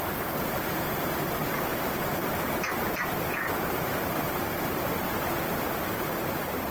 Bolulla - Province d'Alicante - Espagne
Ambiance du soir sur le pont - quelques grenouilles....
ZOOM F3 + AKG 451B